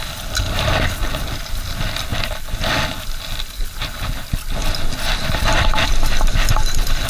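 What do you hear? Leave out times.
Spinning reel being cranked as a hooked fish is reeled in.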